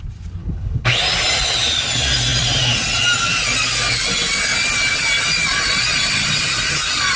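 Handheld power saw cutting through a wooden board: a loud, steady cutting noise with a motor whine that starts suddenly about half a second in and stops abruptly near the end.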